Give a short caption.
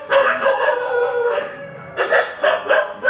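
Dog barking repeatedly in quick, sharp barks.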